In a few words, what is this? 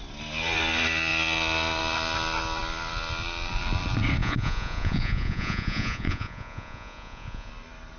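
mini quad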